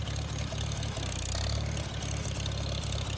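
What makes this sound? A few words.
tractor engine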